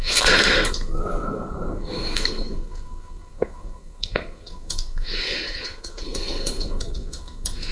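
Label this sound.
computer mouse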